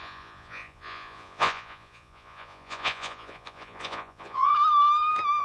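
Paper rustling and crackling as a sheet is handled, then, a bit over halfway through, a man's long, high-pitched shriek held on one steady pitch. The shriek is the loudest sound.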